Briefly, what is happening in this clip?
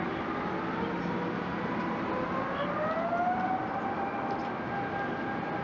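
Airbus A350-900's Rolls-Royce Trent XWB jet engines spooling up for takeoff, heard at a distance.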